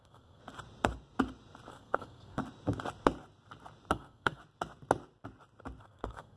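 Sticky slime being stretched, squeezed and pressed against a wooden tabletop by hand, making a string of sharp, irregular clicks and pops, about two a second.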